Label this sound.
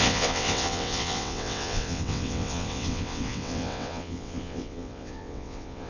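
pouring water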